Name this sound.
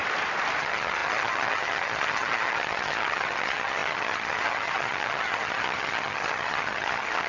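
audience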